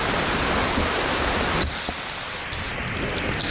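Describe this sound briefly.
Heavy downpour of rain: a steady, dense hiss of rain falling.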